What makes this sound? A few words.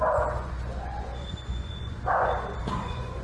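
dog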